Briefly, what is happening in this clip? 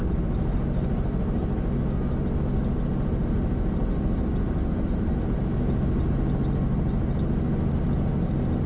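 Helicopter engine and rotor noise heard from inside the cabin in flight, a loud, steady drone with a low hum that does not change.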